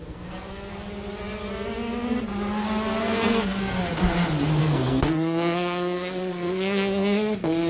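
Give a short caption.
Rally car's turbocharged four-cylinder engine at full throttle, its note climbing and growing louder.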